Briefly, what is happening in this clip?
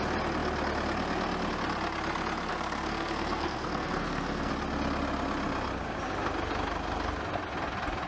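Farm tractor's engine running steadily while the tractor pushes soil with a front dozer blade.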